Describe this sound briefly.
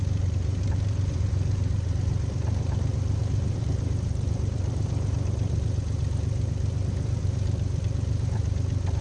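XtremeAir XA42's six-cylinder Lycoming 580 engine running steadily at low taxi power, heard from the wingtip with the propeller turning.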